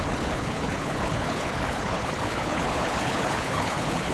雙獅岩, Jizanmilek - On the coast
On the coast, sound of the waves
Zoom H6 +Rode NT4